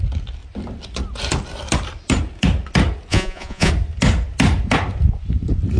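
Hammer blows nailing stone-coated steel roof tiles: a fast, even series of sharp strikes, about three a second, building up about a second in and easing off near the end.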